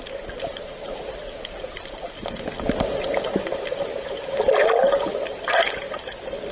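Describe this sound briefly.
Underwater water noise heard through a camera housing.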